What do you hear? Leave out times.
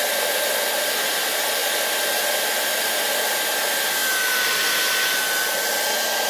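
Siegen handheld hair dryer blowing hot air onto a shoe sole to reactivate the PVC contact glue before the rubber is pressed on.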